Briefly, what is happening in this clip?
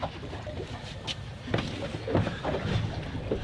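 Sounds of a small fishing boat on the water: a steady low rumble of water and wind around the hull, with irregular knocks and slaps against the boat.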